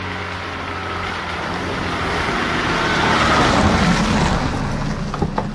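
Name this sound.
vehicle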